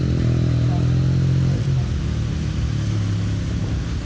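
Motorcycle engine idling steadily and loudly, its note dropping slightly about two seconds in.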